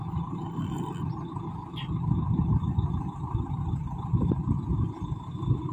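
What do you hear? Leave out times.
Diesel engine of a JCB 3DX backhoe loader running steadily as its arm swings the empty bucket back up, with a few short knocks.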